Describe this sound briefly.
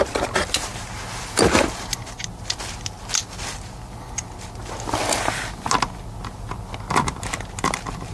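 Small quarter-inch-drive socket ratchet tightening 7/16 nuts on a plastic valve flange, about one turn each past finger-tight: scattered clicks and taps, with a few short runs of ratchet clicking.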